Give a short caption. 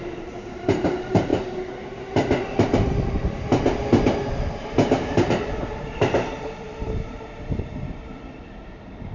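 JR East E233 series electric train accelerating away from a station platform. Its inverter-driven traction motors give a slowly rising whine, and the wheels click over the rail joints more and more often as it gathers speed.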